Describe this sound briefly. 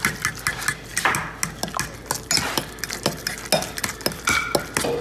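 A metal fork stirring instant mashed potato flakes into hot water in a ceramic bowl, clinking quickly and unevenly against the bowl.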